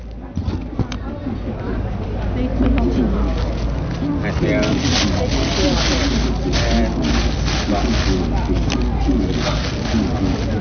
Namen holiday flower market - Packing with the newspaper
Packing with the newspaper in the market. 老闆使用報紙包裝盆栽
Tainan City, Taiwan, 3 May 2014